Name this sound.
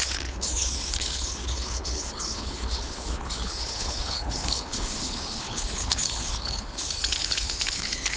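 spray can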